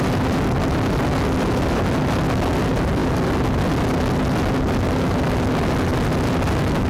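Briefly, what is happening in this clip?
Motorcycle cruising at highway speed: a steady engine drone under heavy wind and road noise on the microphone.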